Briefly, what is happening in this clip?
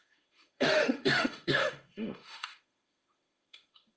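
A woman coughing.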